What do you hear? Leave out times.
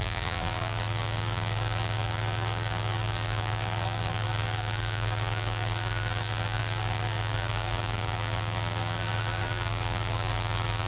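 Cub Cadet 149 garden tractor's single-cylinder Kohler engine running steadily under load while it plows snow with a front blade.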